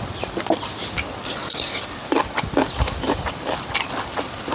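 Close-miked eating sounds: chewing and mouth smacks of fried small fish and rice eaten by hand, an irregular run of short clicks and crunches.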